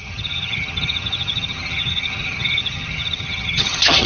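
Crickets chirring: a fast-pulsing, high trill, steady until near the end, when a brief louder noise cuts in.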